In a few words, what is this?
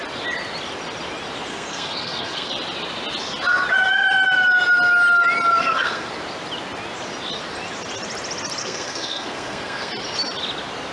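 rooster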